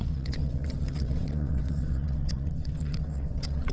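A steady low rumble with a faint hum, with small sharp clicks and ticks scattered through it from fishing tackle being handled.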